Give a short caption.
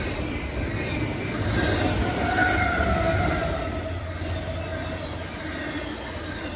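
A train rolling past, its wheels clacking over the rail joints in a steady rhythm.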